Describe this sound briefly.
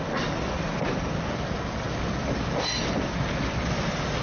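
Brill railcar's engine running close by.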